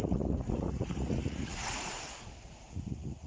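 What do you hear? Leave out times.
Small, calm sea waves washing in over sand at the water's edge.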